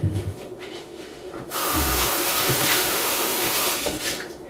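A few light knocks, then a kitchen sink faucet running in a steady stream, turned on a little under two seconds in and shut off about two and a half seconds later.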